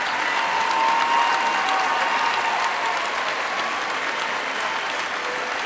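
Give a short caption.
A large audience applauding steadily for a long stretch.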